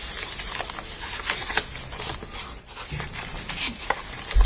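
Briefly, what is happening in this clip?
Pages of a handmade junk journal being turned and handled: stiff, aged paper rustling and crinkling.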